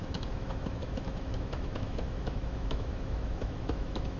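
Typing on a computer keyboard: quiet, irregular key clicks, several a second, over a faint steady hum.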